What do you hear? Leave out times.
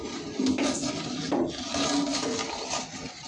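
Metal spatula scraping and clinking against an aluminium wok while stirring hot cooking oil with plastic melting in it, in irregular strokes broken by a few short pauses.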